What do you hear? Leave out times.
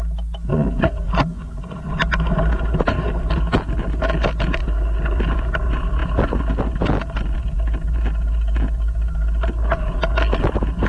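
Mountain bike riding along a dirt singletrack, heard from a camera mounted on the bike or rider. There is a steady low rumble, with frequent clicks, knocks and rattles as the bike goes over the rough ground.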